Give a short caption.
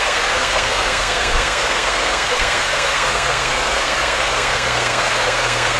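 Small rocky stream splashing steadily down a short cascade into a pool.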